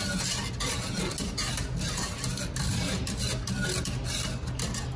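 Wire whisk stirring thickening cook-and-serve pudding in a large metal pot, with an irregular scraping and clicking of the wires against the pot's sides and bottom.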